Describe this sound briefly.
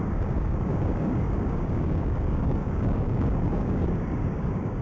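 Motorcycle on the move: a steady rumble of wind over the microphone, mixed with engine and road noise.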